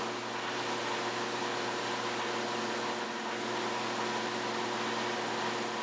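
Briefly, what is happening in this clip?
Paint spray gun hissing steadily as black acrylic enamel is sprayed on in full wet coats, over a steady motor hum.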